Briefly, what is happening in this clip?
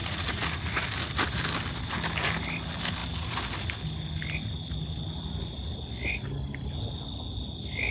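Night insect chorus: a steady high-pitched trilling throughout.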